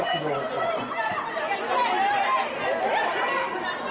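Several voices calling and chatting over one another at a football pitch, with no single voice clear.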